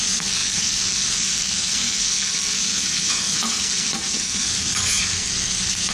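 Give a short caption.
Chorizo, beans and cubed bacon sizzling steadily on a hot Blackstone steel griddle, with a metal spatula scraping and ticking on the cooktop as the food is turned.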